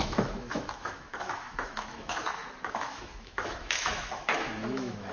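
Table tennis rally: the celluloid-type plastic ball clicking sharply off the rubber paddles and the table in quick, irregular succession, with the hall ringing after each hit.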